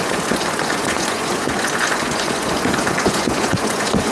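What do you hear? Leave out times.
Heavy rain downpour falling steadily on paving and foliage, with many sharp drop strikes standing out close by.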